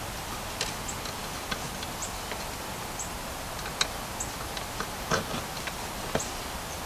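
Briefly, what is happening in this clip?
Scattered light clicks and taps from hand work on a ground wire connection in an electrical box, a dozen or so irregular clicks over a quiet background.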